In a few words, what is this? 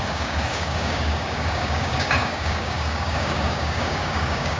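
background noise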